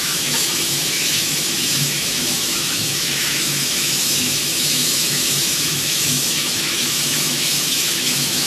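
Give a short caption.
Water running steadily from a faucet as hands are rinsed under it.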